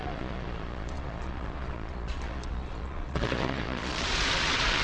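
Aerial fireworks bursting overhead in a continuous barrage of booms with sharp crackles; a fresh, louder salvo breaks about three seconds in.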